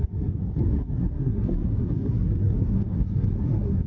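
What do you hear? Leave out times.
Jet airliner cabin noise heard from a window seat over the wing in flight: a steady, heavy rush of engine and airflow noise with a faint constant whine.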